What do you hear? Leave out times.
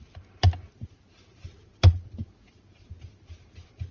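Light taps on a craft desk as ink is worked onto a card.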